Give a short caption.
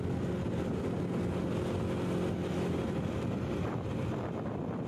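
Motorcycle engine running steadily at cruising speed, with heavy wind noise buffeting the microphone.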